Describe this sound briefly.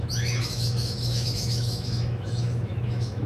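Baby parrot chicks giving high, squeaky peeps and chirps.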